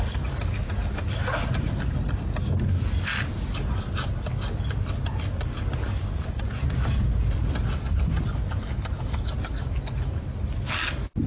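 A golden snub-nosed monkey eating leafy greens: scattered crisp crunches and leaf rustles, a few louder, over a steady low rumble.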